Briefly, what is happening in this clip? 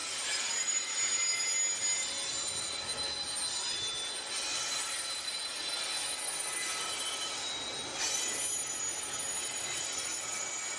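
Freight train's cement tank wagons rolling past, the steel wheels squealing against the rails as the train takes the curve. The squeal is several high, steady tones over the rattle and rumble of the cars, swelling a few times.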